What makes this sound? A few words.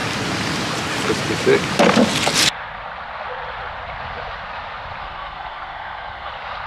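rain and river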